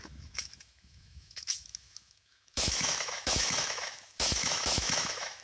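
Semi-automatic pistol fired at close range in quick pairs: six loud shots in three pairs, starting about three seconds in, each pair about half a second apart. A few fainter cracks come before them.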